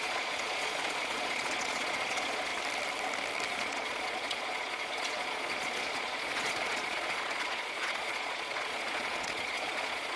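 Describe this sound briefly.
Road bicycles riding in a tight pack.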